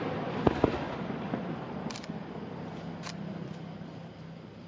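Aerial firework shells bursting: two sharp bangs close together about a second in, followed by a fading crackle, then two short hisses later on.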